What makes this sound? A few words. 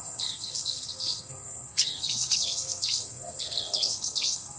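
birds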